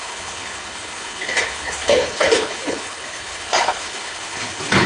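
Kitchen clatter at the stove: about six light clinks and knocks as a small spoon, a glass spice jar and other utensils are handled and set down, starting about one and a half seconds in.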